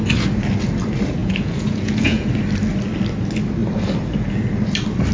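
Fingers squishing rice into runny dal on a steel plate, making soft wet squelches and scattered small clicks, with mouthfuls being eaten. A steady low hum runs underneath.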